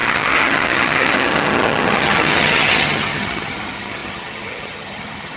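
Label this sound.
jet airliner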